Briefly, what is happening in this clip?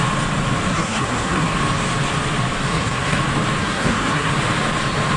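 Inside a coach bus at highway speed in heavy rain: a steady drone of engine and tyres on the wet road, with a thin steady whine running through it.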